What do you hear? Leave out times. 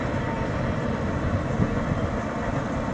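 Double-stack intermodal freight train's cars rolling away on the rails, a steady rumble that slowly fades as the train recedes.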